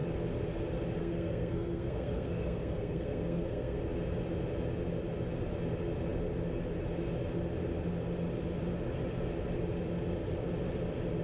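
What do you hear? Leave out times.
ATR 72-500's Pratt & Whitney Canada PW127 turboprop engines and propellers running while the aircraft taxis, heard inside the cockpit as a steady, even drone of several low tones.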